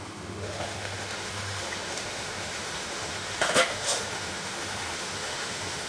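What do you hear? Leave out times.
Thick mutton do pyaza gravy bubbling and sizzling in an open kadhai, a steady hiss of the onion-based curry cooking down with oil risen to its surface.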